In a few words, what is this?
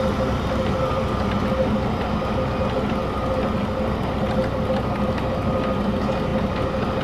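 snowblower tractor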